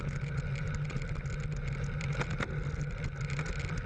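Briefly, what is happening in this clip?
Steady drone of a motor vehicle's engine at constant cruising speed, with road and wind noise, heard from on board the vehicle.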